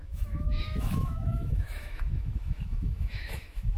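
Irregular low rumble of wind and handling noise on a handheld camera's microphone outdoors, with a few faint short high notes in the first two seconds.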